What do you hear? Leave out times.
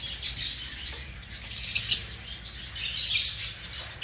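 Lovebirds chirping in quick, high-pitched bursts, with short lulls.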